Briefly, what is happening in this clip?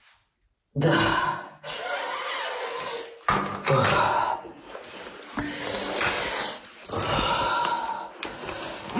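A man breathing hard in uneven bursts with voiced groans, in pain.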